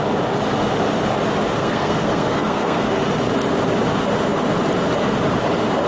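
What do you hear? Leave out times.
St. Louis Car R42 subway train running at speed through a tunnel: a loud, steady noise of wheels on rail and motors.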